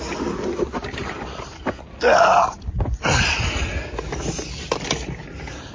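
Broken gaming chair being handled and lifted: scattered knocks and rattles from its plastic and metal frame, base and gas-lift column. A brief louder, mid-pitched sound about two seconds in.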